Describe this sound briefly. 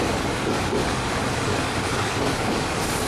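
KiHa 38 diesel railcar heard from inside the car, right above its DMF13HS diesel engine: the engine runs steadily under the floor while the wheels clack over the rail joints.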